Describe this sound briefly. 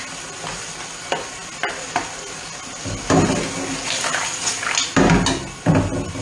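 Pasta being stirred in a frying pan as it finishes cooking in its sauce, with a gentle sizzle underneath. The utensil clicks against the pan a few times.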